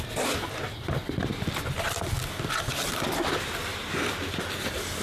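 Cardboard shipping box being opened by hand: flaps bent back and packing handled, giving irregular knocks, scrapes and rustles.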